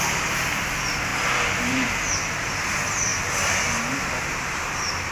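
Steady background street noise, with road traffic.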